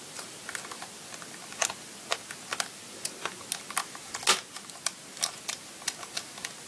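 Screwdriver tip stabbing and levering at the seam of a small plastic night-light case: scattered light clicks and ticks of metal on plastic, with one louder sharp click a little past halfway.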